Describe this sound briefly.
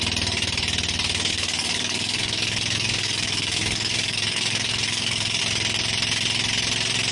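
Tow boat's engine running steadily at speed, under a constant rush of wind and water spray.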